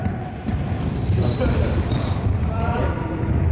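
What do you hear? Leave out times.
Trainers squeaking and thudding on a wooden sports-hall floor as players run and cut, with players calling out to each other, echoing in the large hall.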